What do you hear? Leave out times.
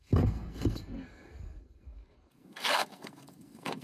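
Broken bricks and rubble being handled and tossed aside by hand: repeated knocks, clinks and scrapes of brick and debris.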